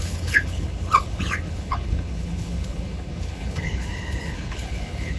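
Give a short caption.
Chickens clucking.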